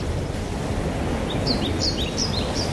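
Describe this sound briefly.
Birds calling outdoors: a run of about a dozen quick repeated notes early on, and clusters of high chirps several times, over a steady rush of wind-like outdoor noise.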